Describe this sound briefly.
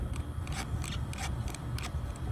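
Razor blade sawing through a length of rubber fuel hose: a run of short, crisp cutting strokes at uneven intervals, over a steady low background rumble.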